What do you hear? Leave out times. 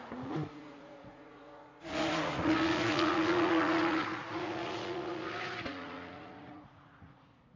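2018 Porsche 911 GT3's naturally aspirated four-litre flat-six running hard at high revs on a race track, its pitch rising and dipping through the corners.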